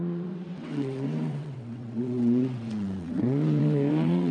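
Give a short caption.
Rally car engine driven hard.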